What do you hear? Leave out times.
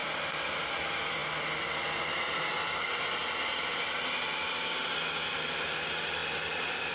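Kubota M6040SU tractor's diesel engine running steadily under load while it drives a rotary tiller through wet paddy mud.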